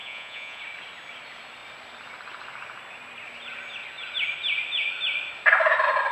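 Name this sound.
animal call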